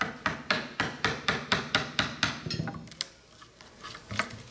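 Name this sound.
screwdriver scraping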